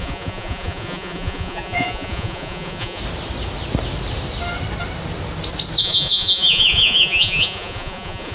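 A bird singing outside: a short chirp about one and a half seconds in, then a loud, rapid series of sharp notes stepping down in pitch for about two and a half seconds, over a low steady hum.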